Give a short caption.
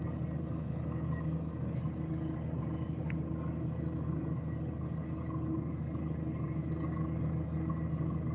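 Steady low mechanical hum at a constant pitch from a running machine, with no change in speed throughout.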